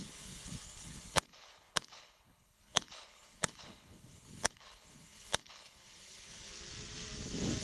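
A handgun fired six times at an unhurried, uneven pace over about four seconds, each shot a sharp crack. After the last shot, wind noise on the microphone rises toward the end.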